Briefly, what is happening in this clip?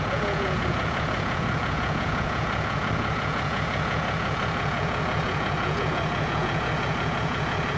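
Isuzu six-wheel dump truck's diesel engine running at a steady idle with the tipper bed raised.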